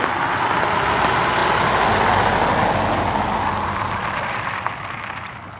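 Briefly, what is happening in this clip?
A car driving past.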